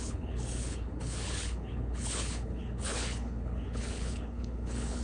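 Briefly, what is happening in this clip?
Angled paintbrush stroking paint onto a textured wall.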